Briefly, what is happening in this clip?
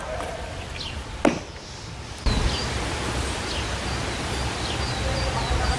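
Small hatchet chopping a dead branch.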